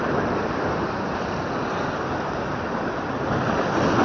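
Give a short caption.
Sea waves washing against a rocky shore, with wind on the microphone.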